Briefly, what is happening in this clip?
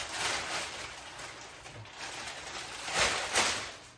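Rustling of packing material and handling of parts inside a cardboard shipping box, coming in irregular swells of noise.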